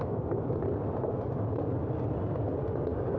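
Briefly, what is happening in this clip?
Steady rolling and rumbling noise of a bicycle riding over rough asphalt, picked up by a bike-mounted camera.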